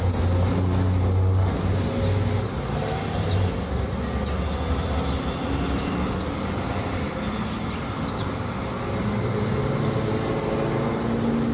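Motor vehicle engine running on the street, a low rumble that is loudest about a second in and then settles to a steadier, lower hum. A few brief, high bird chirps come through over it.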